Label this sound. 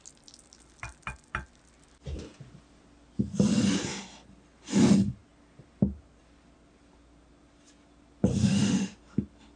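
whisk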